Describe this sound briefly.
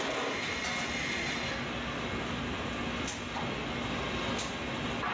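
Cameron Quick Rip rip-saw line running with a steady mechanical din and a held whine, while boards knock and clatter on the chain transfer conveyor.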